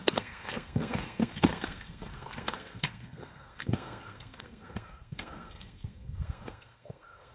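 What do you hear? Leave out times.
Footsteps of a hiker climbing over rough rock and loose stones.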